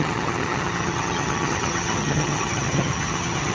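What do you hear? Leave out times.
Escorts backhoe loader's diesel engine running steadily.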